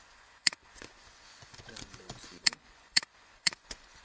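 Sharp clicks of a computer mouse and keyboard: a single click, then four key presses about half a second apart.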